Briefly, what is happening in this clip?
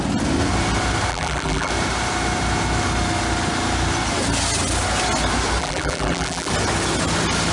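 Farm machinery engines running steadily: the small gas engine on an inline bale wrapper and a tracked skid-steer loader handling round bales.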